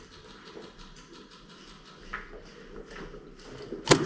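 Footsteps scuffing and tapping on a concrete floor in a small tiled room, then two sharp airsoft gun shots in quick succession near the end.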